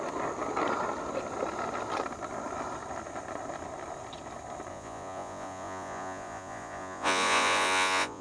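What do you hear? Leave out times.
Brazing torch flame hissing steadily as a copper joint on an air-conditioner liquid-line filter drier is brazed.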